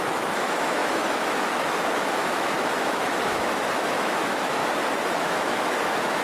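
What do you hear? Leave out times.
Mountain stream rushing steadily.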